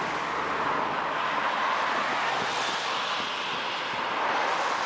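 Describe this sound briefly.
Airbus A320-232's IAE V2500 jet engines on final approach.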